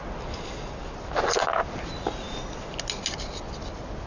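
Small handling noises from a folding knife being reassembled: a short scrape about one and a half seconds in, then two sharp clicks near three seconds, as the G10 handle scale is fitted against the steel liner.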